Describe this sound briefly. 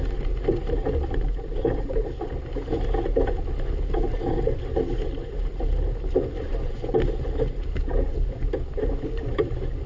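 Steady low rumble of wind and choppy water around a boat, rising and falling irregularly, with no distinct pitched engine note.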